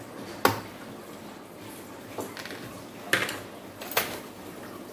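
Four sharp clicks and clacks as the parts of an electric fan's motor housing and the tools are handled on a workbench. The loudest comes about half a second in, and the others come near two and a half, three and four seconds.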